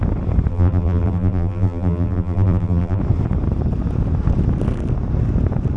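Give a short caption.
Steady wind noise on the microphone of a camera carried on a road bike ridden at time-trial speed: loud, even and low.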